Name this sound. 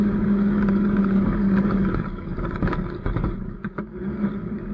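car engine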